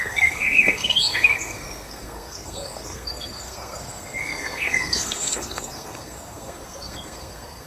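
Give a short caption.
Several songbirds singing and calling, faint over a steady background hiss.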